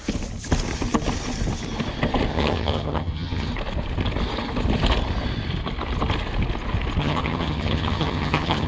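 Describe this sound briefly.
Mountain bike riding fast down a bumpy dirt trail: tyres rumbling over the ground and the bike rattling over roots and bumps, with wind on the microphone.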